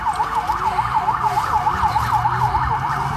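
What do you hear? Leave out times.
An emergency vehicle siren.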